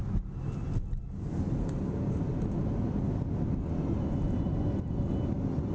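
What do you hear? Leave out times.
Road noise inside a moving car's cabin on the highway.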